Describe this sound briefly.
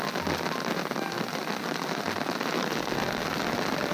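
Torrential downpour: a steady, even hiss of heavy rain, raining buckets.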